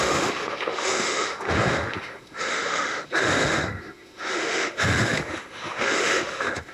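Heavy breathing close to the microphone, a rider exerting himself off-road: a steady run of noisy in- and out-breaths roughly every half second to a second.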